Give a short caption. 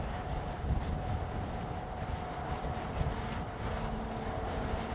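Snowdon Mountain Railway diesel rack locomotive climbing while pushing its passenger carriage.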